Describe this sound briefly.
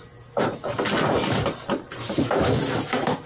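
Foam and plastic parts of a model airplane's tail being handled.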